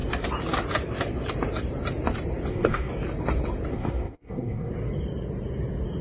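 Steady high-pitched drone of cicadas, with quick, irregular light ticks from steps on the wooden boardwalk. The sound cuts out for an instant a little under four and a half seconds in, and after that the drone goes on with fewer ticks.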